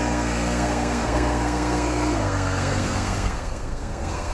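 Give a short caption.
Yamaha XT660's single-cylinder engine running under way, its revs climbing and falling repeatedly as the rider accelerates, shifts and backs off.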